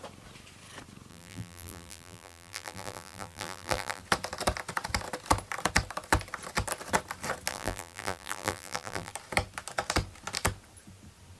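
Cat clawing a corrugated cardboard scratcher: a rapid, rasping run of scratches that starts about two and a half seconds in and stops abruptly near the end.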